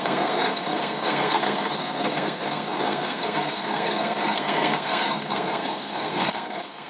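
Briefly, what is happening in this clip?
Donmet 132A micro gas-welding torch flame hissing steadily while melting a weld pool on steel pipe with filler rod.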